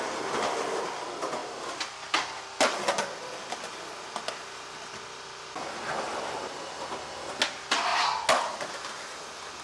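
Skateboard wheels rolling over smooth concrete, with sharp clacks of the board: three a little after two seconds in and three more between seven and eight seconds in.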